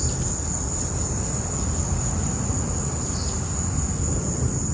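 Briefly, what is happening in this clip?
Insects trilling steadily in one continuous high-pitched note, over a low steady background hum, with a few faint short chirps.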